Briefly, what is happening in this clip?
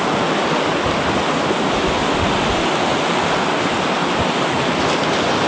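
Steady rushing of a fast mountain river running over rapids and boulders.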